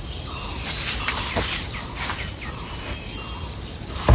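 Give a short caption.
Ferns and undergrowth rustling and crackling as someone pushes through them and steps down into a rocky cave mouth, with birds chirping in the background.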